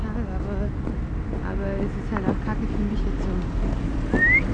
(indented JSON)
{
  "title": "Berlin: Vermessungspunkt Maybachufer / Bürknerstraße - Klangvermessung Kreuzkölln ::: 17.12.2010 ::: 18:03",
  "date": "2010-12-17 18:03:00",
  "latitude": "52.49",
  "longitude": "13.43",
  "altitude": "39",
  "timezone": "Europe/Berlin"
}